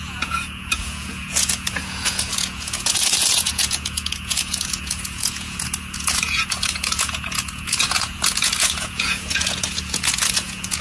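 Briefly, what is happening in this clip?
Crinkling and rustling with scattered small clicks, as of material being handled.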